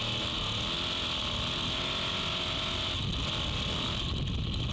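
Off-road trophy truck's engine running steadily at speed along a dirt road, with road and wind noise.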